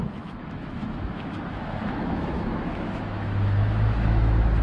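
Road traffic: a car passes close by on the road alongside, its low engine and tyre sound growing louder from about three seconds in.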